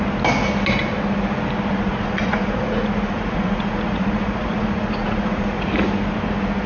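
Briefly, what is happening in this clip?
Metal spoon clinking against a stainless steel pot of soup as it scoops, about five sharp clinks with a short ring.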